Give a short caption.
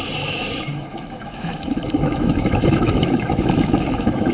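Scuba diver breathing through a regulator underwater.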